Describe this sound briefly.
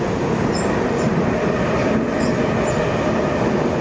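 Moscow Metro 81-775/776/777 'Moskva-2020' train heard from inside the car, running between stations with steady wheel and track noise.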